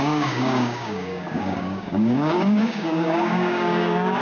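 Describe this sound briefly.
Hatchback race car's engine revved hard up a loose hill course, its pitch climbing and dropping again and again with gear changes and lifts through the corners, with tyre noise on the loose surface.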